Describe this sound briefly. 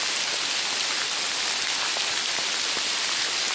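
Steady rain falling on the foliage and leaf litter of a chestnut wood, an even hiss with the odd faint drip.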